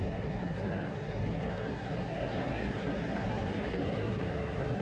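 Jeep driving slowly on a rough gravel road, heard from inside the open vehicle: a steady rumble of engine and tyres on gravel.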